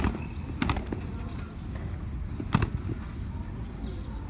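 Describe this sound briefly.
Two roosters fighting, their wings beating in a few sharp, short bursts as they leap at each other and clash.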